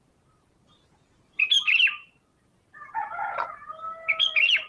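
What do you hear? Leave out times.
Sooty-headed bulbul calling: a faint short note.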